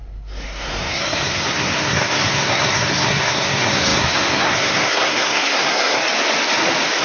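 Heavy rain pouring onto a waterlogged street, a steady hiss that starts about half a second in. A low rumble of a car driving through the water lies under it for the first few seconds.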